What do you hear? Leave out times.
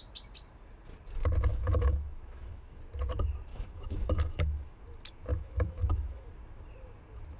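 Great tits at a wooden bird feeder: frequent sharp knocks and low thumps on the wood as they land, hop and peck at seed.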